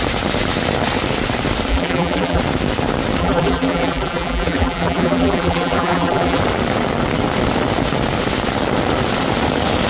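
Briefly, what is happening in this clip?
Heavy rain falling, a dense steady patter of drops on surfaces.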